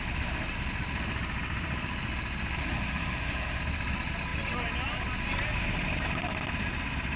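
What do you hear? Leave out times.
Go-kart engines running steadily on the grid, with indistinct voices.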